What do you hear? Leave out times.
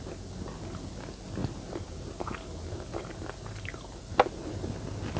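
Close-miked chewing of a mouthful of rice and adobo: soft, wet mouth clicks scattered through.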